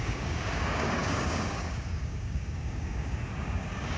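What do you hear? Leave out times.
Sea waves washing onto a beach.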